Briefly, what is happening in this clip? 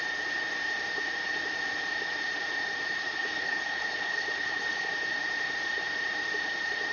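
Electric stand mixer running at a steady speed.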